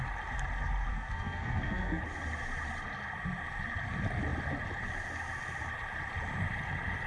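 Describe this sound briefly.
Underwater airlift dredge running: compressed air rushing and gurgling up the suction pipe as it draws sediment off the seabed, a steady rush over an uneven, surging low rumble.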